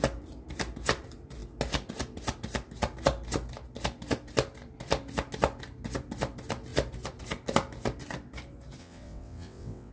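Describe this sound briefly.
Tarot cards being shuffled by hand.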